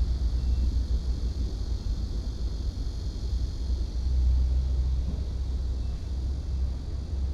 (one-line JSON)
{"title": "港口路, Toucheng Township - next to the parking lot", "date": "2014-07-07 12:02:00", "description": "next to the parking lot, Cicadas sound, Birdsong, Very hot weather, Traffic Sound", "latitude": "24.88", "longitude": "121.84", "altitude": "5", "timezone": "Asia/Taipei"}